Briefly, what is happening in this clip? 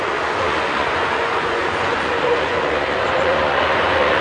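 Boeing 777-300ER's GE90-115B turbofan engines running with a steady roar and a whine.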